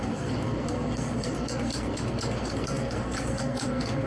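A Moluccan cockatoo's beak clicking and nibbling on a small hard plastic toy: faint, irregular little clicks, several a second, coming thicker after the first second.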